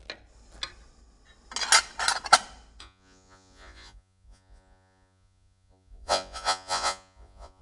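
Sheet-metal coupling guard being fitted onto a vertical multi-stage pump's motor bracket. It makes two bursts of metallic clattering and scraping, one about one and a half seconds in and another about six seconds in, with a few light clicks between.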